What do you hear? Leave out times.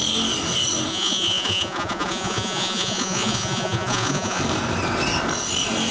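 Wood lathe spinning a turned wooden spindle while a hand-held chisel cuts into it: a continuous scraping hiss of shavings coming off the wood, broken several times by short gaps where the tool lifts away.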